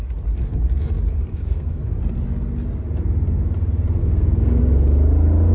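A Mercedes G63's M278 5.5-litre twin-turbo V8, heard from inside the cabin while driving, pulls away with a low drone. Over the last couple of seconds the drone rises in pitch and gets louder as the engine speeds up.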